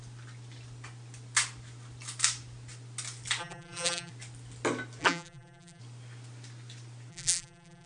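Kitchen shears snipping through crab-leg shells, with the shells cracking: about eight sharp snips and cracks at irregular intervals, over a steady low hum.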